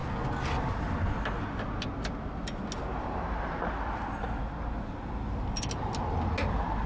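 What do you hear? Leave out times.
Hand ratchet and socket tightening a bolt on a VW Golf Mk4 lower suspension arm, the ratchet's pawl clicking on each back-stroke.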